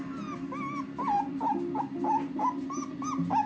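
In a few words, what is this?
puppy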